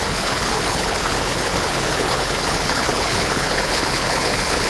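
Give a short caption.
Steady rush of water from a small roadside waterfall, an even hiss with no breaks.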